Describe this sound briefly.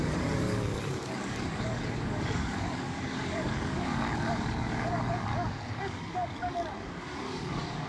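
Street stock race cars running laps of an oval, their engines droning steadily from across the track.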